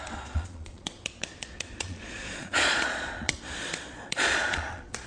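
Raw meat being tenderized by hand: repeated sharp slaps at uneven intervals, with loud gasping breaths between them, the loudest about two and a half seconds in.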